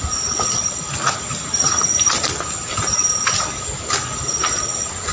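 Steady high-pitched insect chorus, with short high chirps repeating about once a second and a few faint clicks.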